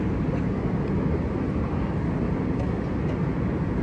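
Steady indoor crowd din of a busy shopping mall, many distant voices blended together, with a sharp click just after the start and two faint clicks near the end.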